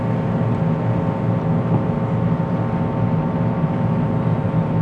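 A steady mechanical drone holding several fixed tones, like an engine or other machinery running.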